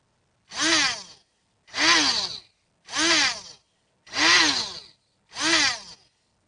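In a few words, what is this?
robot arm motor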